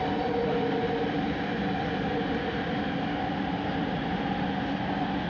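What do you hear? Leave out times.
Inside a Bombardier Innovia ART 200 linear-motor metro car running through a tunnel: steady rumble and rolling noise, with a whine that slowly slides up and down in pitch as the train changes speed.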